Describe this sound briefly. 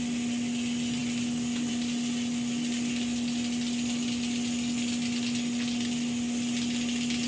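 Valspar flat white paint-and-primer aerosol spray can hissing in long, steady passes.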